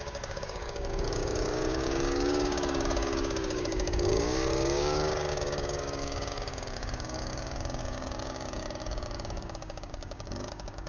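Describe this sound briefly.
Fantic trials motorcycle engine revving under a rider on the move: its pitch dips and climbs several times.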